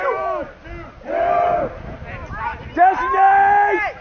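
Shouted calls during a boys' lacrosse game. A short shout comes first, then two long drawn-out calls, the last held for about a second near the end.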